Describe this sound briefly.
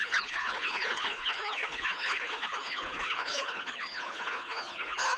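A large flock of brown hens clucking and chattering continuously, many birds calling over one another.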